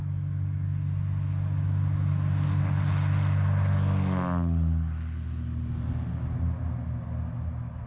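Single-engine propeller airplane taking off and passing close by at full power. Its engine and propeller tone swells to a peak, then drops sharply in pitch as it goes past, about four and a half seconds in, and fades as it climbs away.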